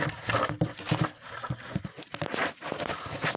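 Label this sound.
water splashing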